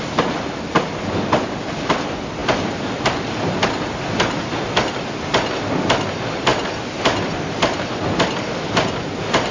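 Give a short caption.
Automatic power press stamping small steel hinge parts.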